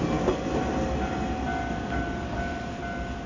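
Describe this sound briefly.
A 485 series 'Hana' electric train passes close by, its wheels clacking over the rail joints.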